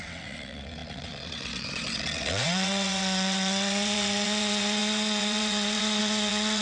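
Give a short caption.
Stihl MS462 two-stroke chainsaw cutting through a felled tree trunk.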